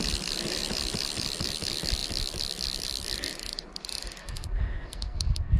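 Fly reel's click-and-pawl drag ratcheting in a rapid run of clicks as line goes onto or off the reel during the fight with a hooked trout, stopping about three and a half seconds in.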